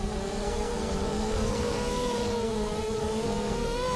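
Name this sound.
quadcopter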